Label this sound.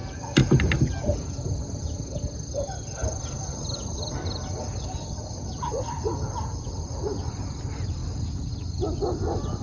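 rooster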